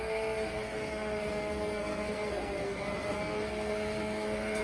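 Electric stick hand blender running steadily with its blade down in a pot of cooked split-pea dal, puréeing it: an even motor hum with a slight dip in pitch around the middle as the blade meets the thick peas.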